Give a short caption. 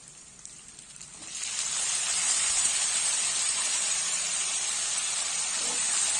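Onion, garlic paste and green chillies frying in mustard oil in a kadhai: a steady low sizzle with a few faint knocks of the stirring spoon.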